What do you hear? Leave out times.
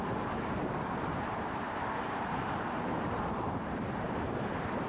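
Jet airliner engines at takeoff power: a loud, steady roar.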